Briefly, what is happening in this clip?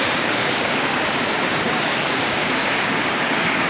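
Muddy flash-flood water rushing past in a steady, loud torrent.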